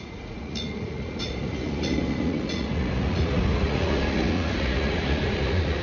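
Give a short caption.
Stadler GTW diesel multiple unit running into a station platform and passing close by.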